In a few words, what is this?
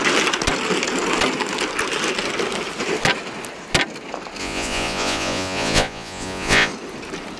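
ice spud bar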